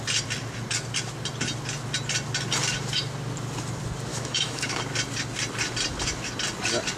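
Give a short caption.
Knife blade scraping at the notch of a wooden bow-drill fireboard, working the smouldering ember free.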